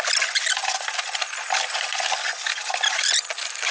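A cloth wiping and scrubbing across the bare, dusty rear package tray of a 1964 Chevrolet Impala: an irregular scratchy swishing with small ticks and a sharp click about two seconds in.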